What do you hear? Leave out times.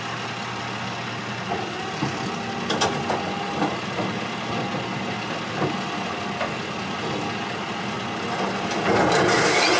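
Recycling truck's diesel engine idling while bins are emptied into its side hopper and the hopper is hydraulically raised to dump.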